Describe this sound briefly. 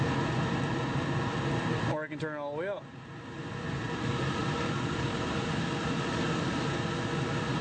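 Centrifugal blower fan running on a variable speed controller with a steady hum.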